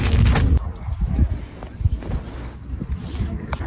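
A man's voice for about the first second, then faint low background noise with a few soft ticks and rustles.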